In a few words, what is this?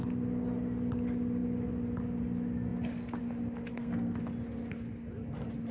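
basketball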